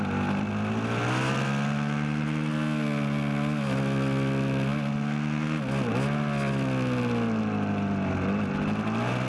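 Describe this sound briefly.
Aprilia SXV 450 V-twin supermoto engine heard onboard at speed on a track, its pitch repeatedly climbing through the revs and dropping away with gear changes and braking into corners, with several sharp dips and quick rises.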